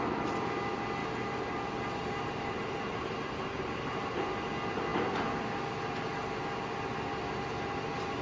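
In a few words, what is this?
lathe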